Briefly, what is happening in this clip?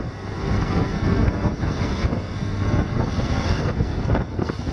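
Motorboat running at speed: a steady low engine hum under the rush of water past the hull and wind buffeting the microphone.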